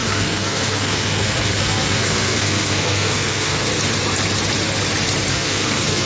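Water spraying steadily from an eyewash station's nozzles, a continuous even rush, with a steady low hum beneath it. The spray is running under a flow-rate test as supply pressure climbs toward 2 bar.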